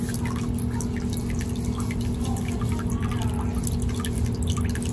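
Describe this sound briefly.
Water dripping and trickling into a small outdoor fish-pond tub, over a steady low hum, with a few louder drops standing out.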